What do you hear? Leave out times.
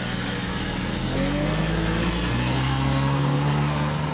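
A motor vehicle's engine approaching and passing on the road.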